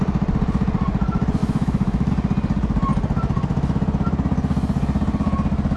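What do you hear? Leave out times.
Honda Cub 50's small four-stroke single-cylinder engine running, a steady rapid putter as the moped rolls slowly across the forecourt.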